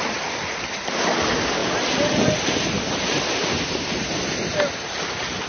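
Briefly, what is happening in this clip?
Water rushing and foaming past the hull of an S2 9.1 sailboat sailing fast through choppy water, with wind buffeting the microphone.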